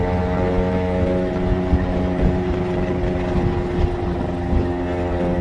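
Motorcycle engine running at a steady cruising speed, its even drone holding one pitch, with a low rumble of wind and road underneath.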